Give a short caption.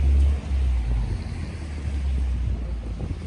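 Wind buffeting a phone's microphone in a snowstorm.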